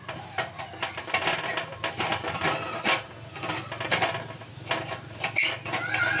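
Steel pipe of a used-oil stove being handled and fitted to the stove's metal frame: scattered light metal clicks and knocks, a sharper knock about two and a half seconds in, over a steady low hum.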